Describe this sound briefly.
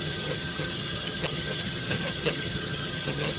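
Industrial sewing machine stitching down an appliqué in short, irregular runs: a steady low motor hum with scattered clicks from the needle mechanism.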